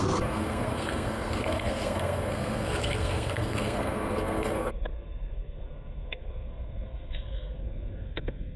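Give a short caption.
Loud wind and road noise of a van driving, picked up by a camera mounted on the van's side.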